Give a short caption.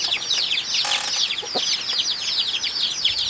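Knife chopping and cutting a chicken on a wooden chopping block, a few sharp knocks scattered through, over a continuous, fast, high-pitched chirping that fills the background.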